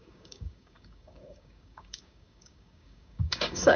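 A few faint clicks from handling a smartphone as it is picked up, then a louder knock near the end.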